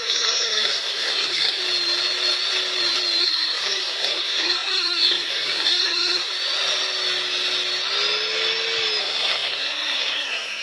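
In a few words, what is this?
power tool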